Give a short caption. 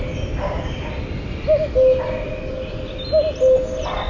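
Outdoor wildlife ambience.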